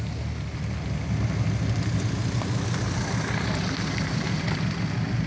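Car engine idling with a steady low exhaust rumble.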